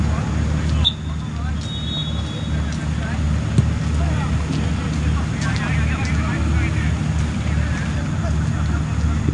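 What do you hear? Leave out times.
Football-pitch ambience: a steady low rumble under scattered distant shouts of players.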